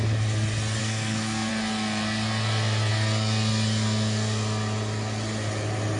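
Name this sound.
tractor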